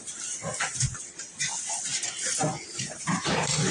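Goats eating hay: faint, scattered rustling of hay and chewing, with a few small animal noises.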